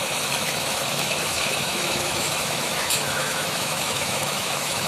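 Thick cashew masala gravy bubbling and sizzling in a pan as it heats towards a boil, a steady low hiss, with one light tick about three seconds in.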